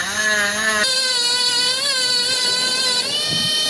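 Parkside PFBS 12 C5 cordless rotary tool running with a steady high whine, spinning a felt disc loaded with abrasive paste against an ebonite pipe stem to polish off the yellowed sulphur layer. Its pitch wavers slightly twice.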